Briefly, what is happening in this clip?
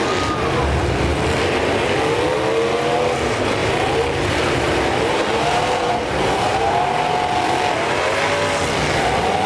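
Several demolition derby pickup trucks' engines revving hard together, their pitch climbing and falling again and again as the drivers work the throttle while pushing and ramming.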